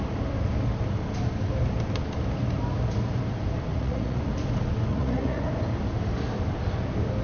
"Sunday afternoon with banjo, lol, bird and dog in the time of COVID19" Soundscape
Chapter LXIX of Ascolto il tuo cuore, città. I listen to your heart, city
Sunday May 17th, 2020. Fixed position on an internal terrace at San Salvario district Turin, sixty-eight days after (but day fourteen of phase II) emergency disposition due to the epidemic of COVID19.
Start at 3:29 p.m. end at 4:15 p.m. duration of recording 45’47”